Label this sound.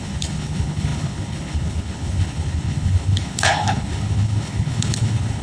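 clicks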